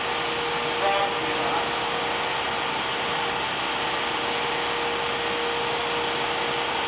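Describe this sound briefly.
GMP SG-1000/400 hydraulic surface grinder running, with its table traversing back and forth: a steady machine noise with one steady tone through it.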